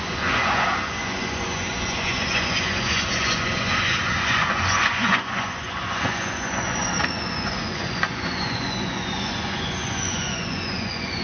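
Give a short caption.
Twin-engine CF-18 Hornet fighter jets on the landing rollout: a steady jet roar with long whines falling slowly in pitch.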